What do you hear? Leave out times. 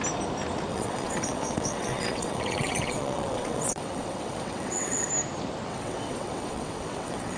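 Small songbirds calling from bare trees: a scattering of short, high, thin calls.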